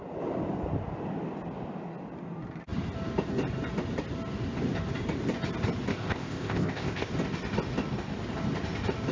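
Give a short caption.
Seibu 20000-series electric train passing close by, wheels clattering over the rails, with a level-crossing bell ringing over and over.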